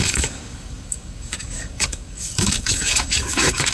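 Oracle cards being handled and turned: a scattering of faint clicks and snaps of stiff card stock, bunched in a few short clusters.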